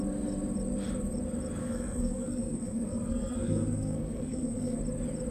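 Crickets trilling steadily, a continuous high-pitched chorus, over low sustained droning tones that change notes a couple of times.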